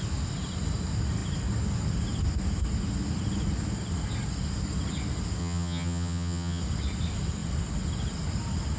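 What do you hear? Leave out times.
Dusk insect chorus, a steady high-pitched trill, over a constant low rumble.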